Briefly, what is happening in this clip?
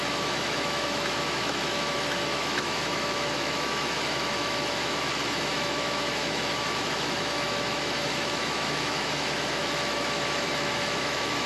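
A farm vehicle's engine running at a steady speed: a constant drone with a few held whining tones.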